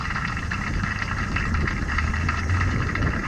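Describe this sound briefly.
Motorcycle engine running steadily under way, mixed with rushing wind noise.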